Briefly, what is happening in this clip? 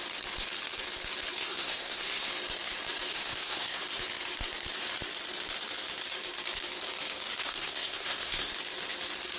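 Stick (MMA) arc welding: the electrode's arc crackles and sizzles steadily as the rod burns off and spatters sparks.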